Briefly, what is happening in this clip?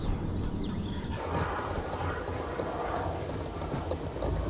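Fine 1.4-micron stones on a Wicked Edge guided sharpener stroked along both sides of a cleaver's edge: faint, soft scraping passes at the polishing stage of the sharpening.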